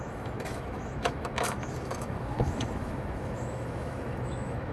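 A few light knocks and a short scrape as a solar panel's frame is handled onto an aluminium roof-mount rail, over a steady low background hum.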